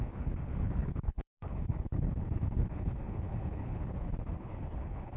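Wind buffeting the microphone: a loud, gusty low rumble. The sound cuts out completely for a moment about a second in.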